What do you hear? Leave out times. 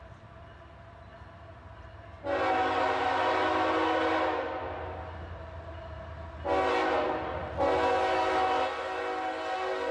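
GE ES44AH diesel locomotive's multi-note air horn sounding the standard grade-crossing pattern: long, long, short, long.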